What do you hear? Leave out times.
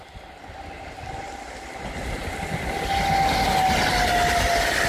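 BRB Stadler FLIRT electric multiple unit passing at speed.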